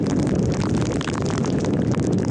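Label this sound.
wind noise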